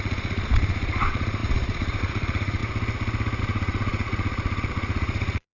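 Single-cylinder Yamaha ATV engine running at low revs with an even pulse, with a sharp knock about a second in and a few smaller clunks as the quad rolls over rough ground. The sound cuts off abruptly near the end.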